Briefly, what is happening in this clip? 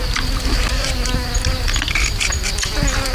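Irregular sharp crunches and clicks of someone biting and chewing sour fruit, over a steady high-pitched insect hum.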